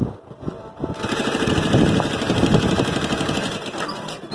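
Industrial sewing machine running, stitching along the edge of a fabric bag flap. It starts up about a second in with a fast, even stitching rhythm and eases off near the end.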